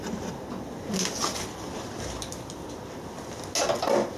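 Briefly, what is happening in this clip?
Handling noises.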